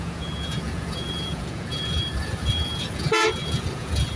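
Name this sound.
vehicle horn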